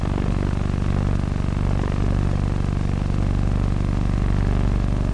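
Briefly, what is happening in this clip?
Aircraft engines droning steadily.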